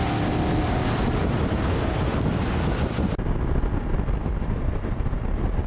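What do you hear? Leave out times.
Wind blowing over the microphone with the steady low rumble of a vehicle travelling along a road.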